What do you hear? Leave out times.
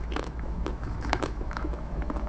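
Close-up biting and chewing of frozen matcha-coated ice cream bars: the hard coating cracks into many sharp, irregular crunches and crackles as it is bitten and chewed.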